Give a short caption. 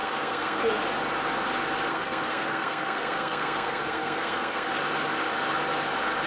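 Home-movie film projector running.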